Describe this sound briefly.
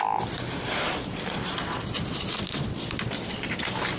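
Paper cutouts rustling and crinkling as they are handled, with short scratchy scrapes scattered through.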